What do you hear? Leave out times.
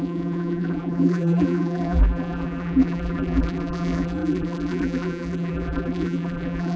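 Yamaha YZ250 single-cylinder two-stroke motocross engine heard on board while riding, revs rising and falling over and over as the throttle is opened and chopped through the gears and corners.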